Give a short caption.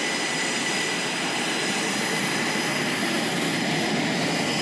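F/A-18E/F Super Hornets' twin General Electric F414 turbofan engines at taxi power: a loud, steady jet whine with several high held tones over a broad rushing noise.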